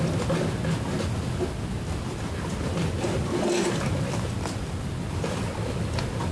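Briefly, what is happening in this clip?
White-bellied hedgehog rooting through wood-shavings bedding with its nose: faint, scattered rustles and small clicks.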